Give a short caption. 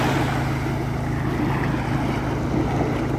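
Small Azov Sea waves lapping and washing up a sandy beach.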